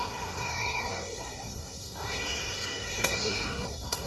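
A person's long, drawn-out shout held on one pitch, twice: one fading out after about a second and a half, another starting just after two seconds and lasting nearly two seconds. A sharp knock comes shortly before the end.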